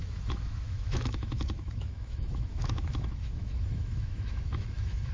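Steady low rumble of a recumbent trike rolling along the road, with wind on the trike-mounted microphone and scattered light clicks and rattles from the trike.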